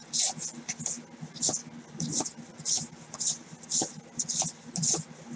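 1989 Score football trading cards being flipped through one at a time in black-gloved hands, each card sliding off the stack with a short, faint swish, about two a second.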